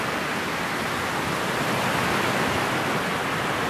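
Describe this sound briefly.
Steady rushing noise of a motorboat running across choppy water.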